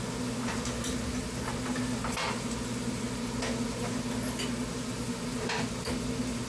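A spoon clinking and tapping a few times against a bowl and a nonstick pan while pineapple is spooned in. The loudest tap is about two and a half seconds in, with two more close together near the end. A steady low hum runs underneath.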